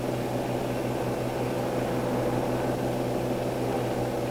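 A steady low hum with several even tones and a hiss over it, unchanging throughout.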